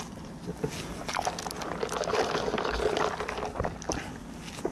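A person chewing a mouthful of toast, with crunching and wet mouth clicks.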